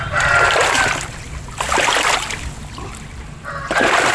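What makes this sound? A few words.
wading water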